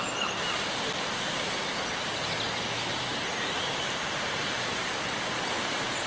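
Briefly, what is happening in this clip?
Outdoor ambience: a steady noise bed with birds chirping now and then.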